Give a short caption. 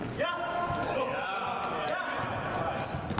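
Live basketball play in a large, echoing gym: the ball bouncing on the hardwood, brief high sneaker squeaks, and players' voices calling out on court.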